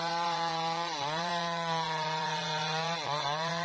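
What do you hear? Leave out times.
Stihl chainsaw running at full throttle, cutting through a thick trembesi log.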